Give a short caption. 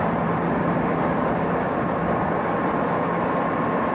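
Panther Kallista roadster at speed, heard from on board: its engine running steadily under a loud rush of wind and road noise.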